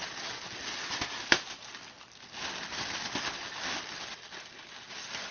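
Thin clear plastic cap crinkling as it is pulled on over conditioner-coated hair and adjusted by hand, with a single sharp click a little under one and a half seconds in.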